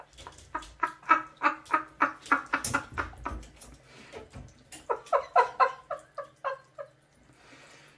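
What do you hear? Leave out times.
A person laughing in repeated bursts of short rhythmic breaths.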